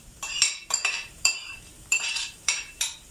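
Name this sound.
spoon and frying pan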